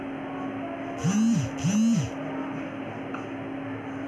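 Whiteboard marker squeaking twice against the board during writing strokes, each squeak under half a second with its pitch rising and then falling.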